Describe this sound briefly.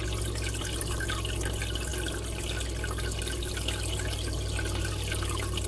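Aquarium water circulating: a steady trickling and bubbling of moving water, with a low steady hum underneath.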